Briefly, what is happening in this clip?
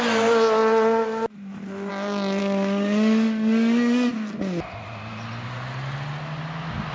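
Rally cars at full throttle on a stage, engines revving up and dropping back at each gear change as they pass, in a series of short clips cut one after another.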